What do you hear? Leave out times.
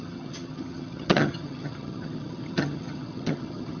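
Scattered knocks and clatters over a low steady hum.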